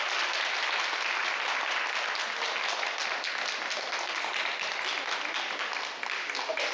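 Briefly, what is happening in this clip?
Audience applauding. After a moment of near silence.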